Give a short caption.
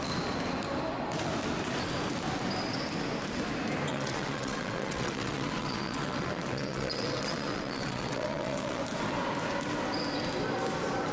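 Many basketballs bouncing on a wooden sports-hall floor, a continuous jumble of knocks, with children's voices in the background.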